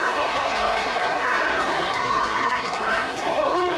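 Crowd of spectators in a pool hall calling out and cheering, many voices overlapping at once with no single speaker standing out.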